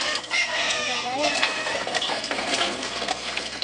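A rooster crowing about half a second in, with chickens clucking.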